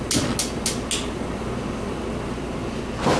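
Gas stove burner igniter clicking four times in quick succession, about four clicks a second, then a short louder burst near the end as the burner under the skillet lights, over a steady low hum.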